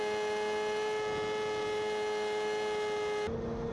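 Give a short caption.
Sport motorcycle engine held at very high revs at speed, a loud, steady high-pitched wail that climbs slowly in pitch.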